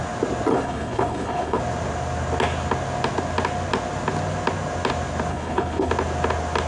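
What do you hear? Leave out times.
Small screwdrivers driving screws back into the bottom case of a Panasonic Toughbook CF-29 laptop: irregular light clicks and taps of the driver tips, screws and tools against the case, over a steady faint hum.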